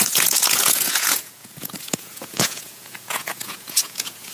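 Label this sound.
card packet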